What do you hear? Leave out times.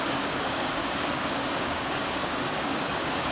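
A line of CNRM rope-twisting machines making nylon and PP raffia rope, running with a loud, steady mechanical whirring drone and an even hum.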